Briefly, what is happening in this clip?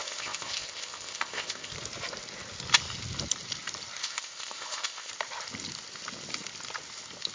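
Eggs frying in bacon grease.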